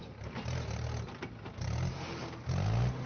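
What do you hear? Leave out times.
Mahindra 575 DI tractor's four-cylinder diesel engine labouring to pull a heavily loaded trailer through soft sand.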